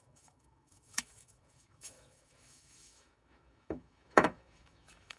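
Bonsai cutters snipping through thin privet branches: a sharp click about a second in and a fainter one shortly after, then two louder knocks around four seconds in, and a last small click near the end.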